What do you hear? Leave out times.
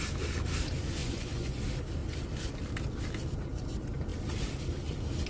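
Steady low rumble inside a car cabin, with scattered faint clicks and rustles from chewing a sandwich and handling its paper wrapper.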